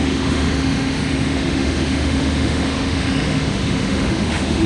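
Steady low rumble and hum of a large hangar-style exhibit hall's room tone, unchanging, with no distinct event.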